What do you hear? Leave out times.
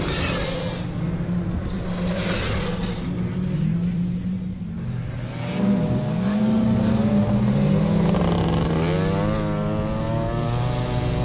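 Several tuned 50cc two-stroke off-road scooters racing around a dirt motocross track.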